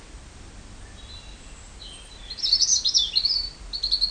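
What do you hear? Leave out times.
Songbirds chirping in short scattered high calls over a steady low rumble of city background noise.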